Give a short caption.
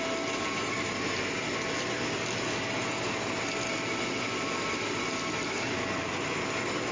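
Upright bagless vacuum cleaner running steadily over carpet, with a steady motor whine.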